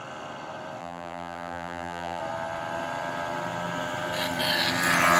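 Small two-stroke Simson mopeds approaching in a line, their engine drone growing steadily louder and slightly higher in pitch. The leading one comes close and is loudest about four and a half seconds in.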